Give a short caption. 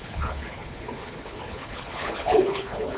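Crickets chirping steadily: a continuous high trill with a fine, even pulsing.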